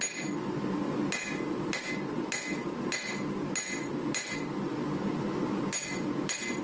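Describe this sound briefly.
Hand hammer forging a red-hot 1095 carbon-steel knife blade on an anvil.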